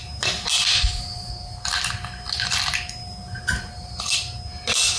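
Raw corn kernels being topped up into a glass pint canning jar through a plastic funnel: a string of short rustles, clicks and crunches from the spoon, the loose kernels and the plastic headspace tool against the glass. The loudest pair comes near the end.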